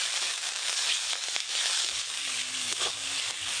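Ground spices and onion-ginger paste sizzling loudly in hot oil in an aluminium karai, stirred with a metal spatula. This is the masala being fried, at the stage where it needs stirring so it does not catch and burn.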